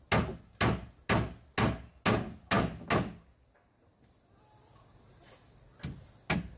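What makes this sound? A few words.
hammering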